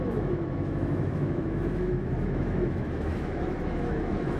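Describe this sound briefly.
Hino QDG-KV290N1 city bus's diesel engine running steadily with a constant low hum, a few faint wavering tones drifting up and down over it.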